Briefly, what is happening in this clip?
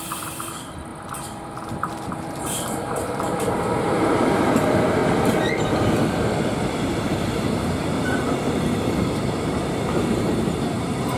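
Freight train hauled by an electric locomotive passing close by.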